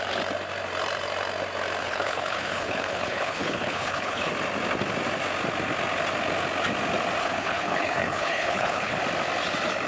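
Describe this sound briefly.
Farmtrac 6055 tractor's diesel engine running steadily as it pulls a disc harrow through cut banana plant residue.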